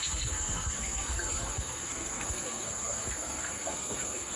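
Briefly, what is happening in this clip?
Steady high-pitched chorus of insects chirring in the surrounding vegetation.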